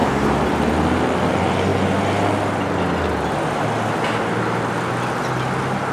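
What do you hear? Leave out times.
Road traffic: cars and pickup trucks driving past one after another, engines running and tyres on the asphalt, each swelling and fading as it passes.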